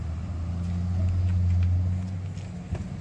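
A motor vehicle engine running with a low, steady hum that rises a little in pitch and grows louder about half a second in, then eases off, with a few faint clicks.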